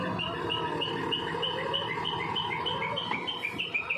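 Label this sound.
bird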